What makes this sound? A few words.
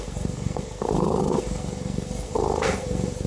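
cat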